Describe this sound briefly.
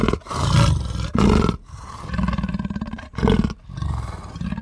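A few quick, high chirps from a squirrel monkey.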